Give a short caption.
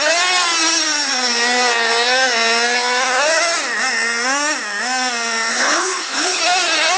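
Traxxas Revo 2.5's small two-stroke nitro engine buzzing at high revs as the RC monster truck is driven, its pitch swinging up and down with the throttle the whole time.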